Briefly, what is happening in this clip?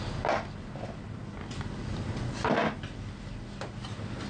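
Hand tools clicking and clinking against metal parts at a scooter's front wheel and fork, in irregular runs of small taps with a few sharper knocks. A low steady hum sits underneath.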